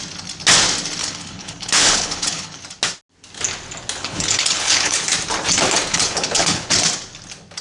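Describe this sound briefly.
Security screen door being struck and pried with a metal bar in a forced-entry test.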